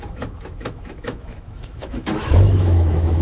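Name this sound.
vehicle engine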